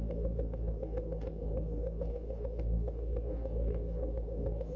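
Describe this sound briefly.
2008 Ford Mustang GT's 4.6-litre V8 starting through newly fitted GT500KR/FR500S mufflers, heard right at the tailpipe.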